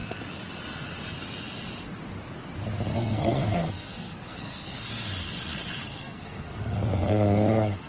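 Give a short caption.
Two people snoring in turn.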